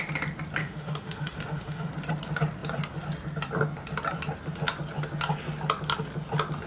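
Wire whisk beating a thick batter in a cut-glass bowl: quick, irregular clicks and taps of the wires against the glass, over a steady low hum.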